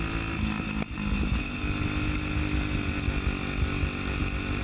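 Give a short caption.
Single-cylinder flathead racing kart engine running hard, heard onboard. Its pitch climbs steadily.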